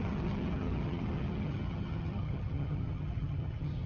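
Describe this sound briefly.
Convoy of diesel track maintenance machines rolling past on the rails at low speed.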